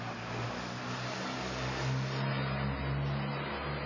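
Street traffic: a motor vehicle's engine with a rush of passing-traffic noise that thins out about halfway through, over a low, steady hum.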